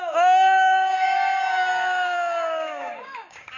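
A man's long drawn-out shout, held on one pitch for about three seconds before trailing off: a kickboxing referee calling out the result of a bout.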